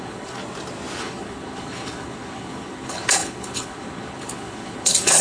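Light metallic clinks and clicks as metal items are handled at an industrial sewing machine: a single sharp click about three seconds in, then a louder cluster of clicks near the end.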